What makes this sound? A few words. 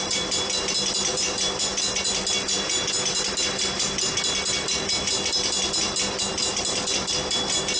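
crossing bell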